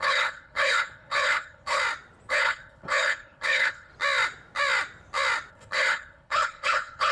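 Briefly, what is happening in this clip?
Crow cawing.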